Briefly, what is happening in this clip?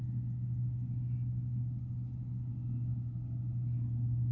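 New Holland 8060 combine harvester running as it harvests rice, a steady low engine drone that holds without a break.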